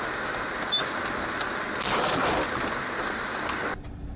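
Steady rushing road and wind noise of a moving car as picked up by a dashcam, with a louder surge of rushing noise about two seconds in that lasts about half a second.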